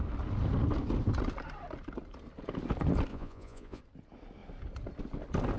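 Electric mountain bike riding over a loose, rocky trail: tyres crunching on gravel and dirt while the bike rattles, with many sharp knocks and clicks from stones and bumps.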